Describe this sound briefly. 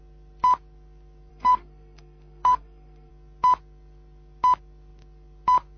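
Broadcast time signal from 1980s Romanian state television.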